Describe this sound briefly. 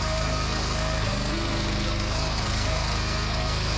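Small gas engine of a log splitter running steadily. Its note shifts several times as the hydraulic splitter is worked under load on white oak rounds.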